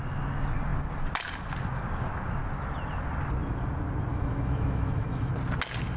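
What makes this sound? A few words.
softball bat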